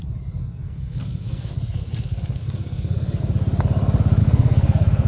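A vehicle engine passing close by: a low, rapid pulse that swells to its loudest about four and a half seconds in, then fades.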